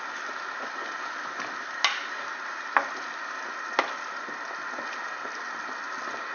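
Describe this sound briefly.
Soy-sauce braising liquid bubbling and sizzling steadily around baby potatoes in a pan as the sauce reduces.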